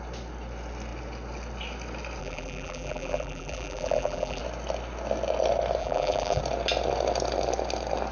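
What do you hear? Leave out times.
Water poured in a steady stream from a kettle into a ceramic teapot.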